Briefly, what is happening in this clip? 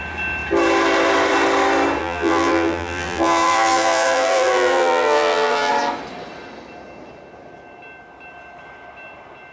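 Diesel freight locomotive's multi-chime air horn blowing as the train approaches.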